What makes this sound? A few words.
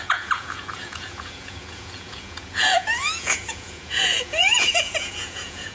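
laughter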